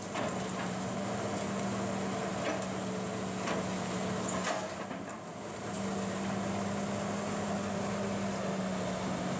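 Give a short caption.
CAT 330B hydraulic excavator's diesel engine running steadily under load with a held hum, as its demolition grapple tears at a brick and block wall.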